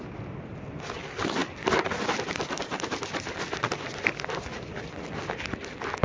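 Handling noise on a phone's microphone: dense rustling, crackling and light knocks as the phone is moved about, over a low wind hiss.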